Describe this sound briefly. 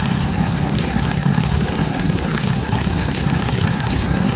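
Velocity XL's piston aircraft engine running steadily at idle, turning a three-bladed carbon-fiber Aero Composites pusher propeller.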